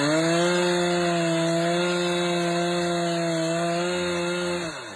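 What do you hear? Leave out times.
A large cedar tree cracks and snaps.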